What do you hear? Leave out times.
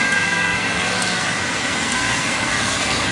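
Road traffic passing.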